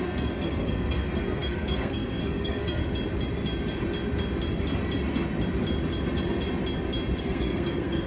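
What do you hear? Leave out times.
Freight train cars rolling steadily past: a continuous rumble of steel wheels on the rails.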